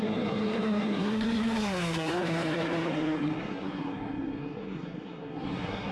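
Ferrari race cars, the 499P Modificata hypercar among them, running at speed on the track. The engine note holds steady, then drops in pitch about one and a half seconds in with a rush of noise as a car goes past, and runs on at the lower pitch; the engine note changes again near the end.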